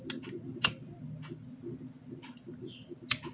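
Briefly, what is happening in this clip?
Irregular small clicks and taps of hands working with a cigarette lighter and battery cells while heat-shrink tubing is shrunk over the cell wires, over a faint steady low hum.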